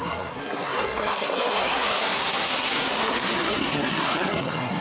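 F-16 fighter jet taking off on afterburner: a loud rushing jet-engine noise that builds over the first two seconds and then holds steady.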